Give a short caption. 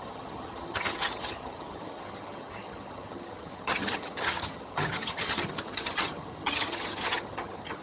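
Meat sizzling on a charcoal grill while metal tongs click, tap and scrape against the grate and an aluminium foil tray as the pieces are laid on and turned.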